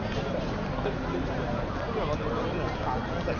Tokyo, Uedo Park - evening picnic
big picnic in the park, people gathering all over the place, huge crowd moving around the park, grilling, eating, drinking, having fun, reflecting on blooming sakura trees - the japanese way.
北葛飾郡, 日本, 28 March 2013